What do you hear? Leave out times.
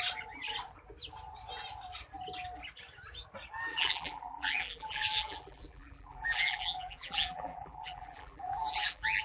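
Small caged finches, a green singing finch and a black-throated canary, chirping and singing short high phrases over and over, with wing flutters as they hop and fly about the wire cage.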